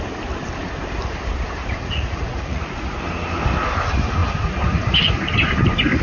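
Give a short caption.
Outdoor coastal ambience: wind rumbling on the microphone throughout.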